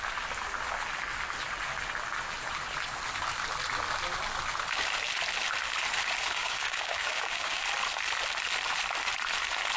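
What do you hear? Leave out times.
Garden fountain, thin jets of water falling and splashing into a pond.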